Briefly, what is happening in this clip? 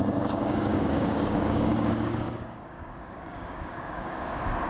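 Heavy diesel trucks passing on a road.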